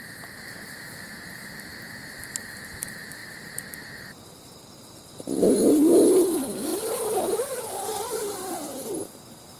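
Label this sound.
zipper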